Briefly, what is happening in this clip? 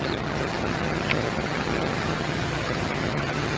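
Steady, even rushing noise that holds the same level throughout.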